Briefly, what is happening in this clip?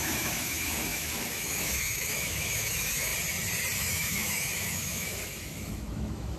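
Waves breaking on a beach.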